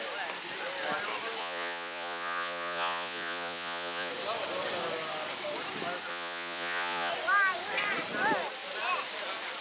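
A steady hiss of water spray from float-mounted fire-hose nozzles, under the chatter of several onlookers' voices.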